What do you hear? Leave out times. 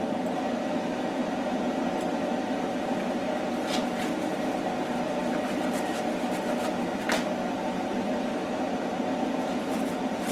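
A steady hum.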